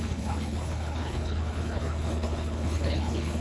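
Background chatter of a crowd over a steady low rumble.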